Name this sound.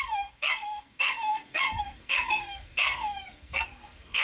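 animal cries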